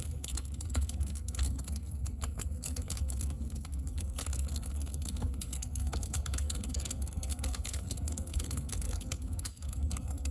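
Wood fire crackling and popping inside a barrel wood stove, many sharp irregular snaps over a steady low rumble.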